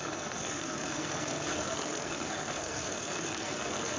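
Steady rushing wind and rolling-tyre noise, heard from a camera riding on a moving recumbent bicycle on pavement.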